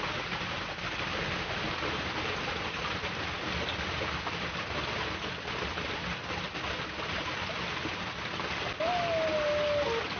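Steady rushing of flowing creek water. About nine seconds in, a short pitched call lasting about a second is heard over it.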